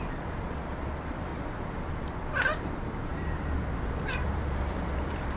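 Maine Coon cat chattering at birds: one short high call nearly two and a half seconds in and a fainter, shorter one about a second and a half later.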